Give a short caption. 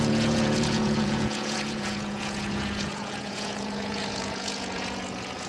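Fairchild PT-23 trainer's seven-cylinder radial engine and propeller running as the plane flies past.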